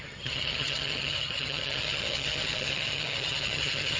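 Airsoft electric gun firing a long full-auto burst: a fast, even buzzing rattle that starts suddenly about half a second in and keeps going.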